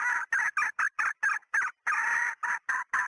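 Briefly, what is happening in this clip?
Female red junglefowl cackling: one drawn-out note.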